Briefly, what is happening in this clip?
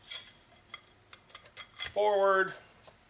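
Clutch steels and friction plates clinking against each other and the metal drum as they are laid one by one into a TH400 direct clutch drum.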